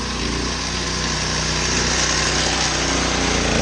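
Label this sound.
slice seeder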